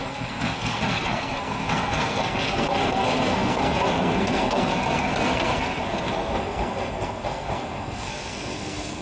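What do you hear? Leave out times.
ČKD-built class 750 'Okuliarnik' diesel locomotive pulling away.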